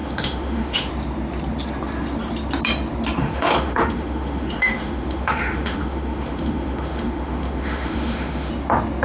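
A fork clinking and scraping against bowls while eating: short, scattered clinks, several close together about three to four seconds in.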